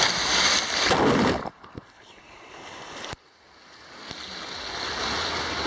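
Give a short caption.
Rushing and splashing water around an inner tube sliding down a water-park channel.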